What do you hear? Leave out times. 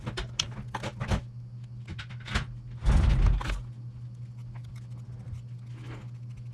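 Metal palette knife clicking and scraping on a foil-covered mixing board as metal filler paste is worked.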